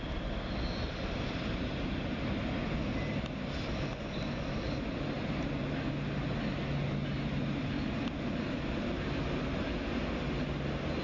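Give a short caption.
MBTA commuter rail diesel locomotive running close by with a steady engine drone as its train moves past.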